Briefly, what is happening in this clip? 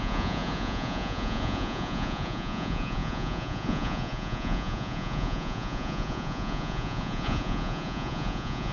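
JCB backhoe loader's diesel engine running under load while digging and loading soil, its revs rising and falling.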